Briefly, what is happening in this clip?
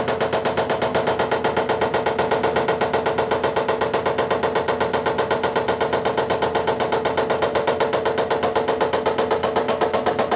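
JCB tracked excavator's diesel engine running steadily, with loose rocks clattering as the bucket works the stone.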